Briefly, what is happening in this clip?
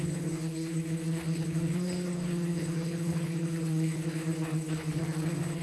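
DJI F450 quadcopter's four brushless motors and propellers humming close to the onboard camera, the pitch wavering with throttle changes.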